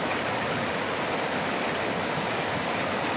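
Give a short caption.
Shallow rocky river water rushing and splashing over stones in a small cascade, a steady, even rush of running water.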